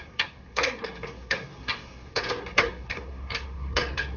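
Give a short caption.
Ratcheting wrench clicking in short irregular runs as it turns an ATV's chain-adjuster bolts, drawing the rear axle back to take up slack in the drive chain.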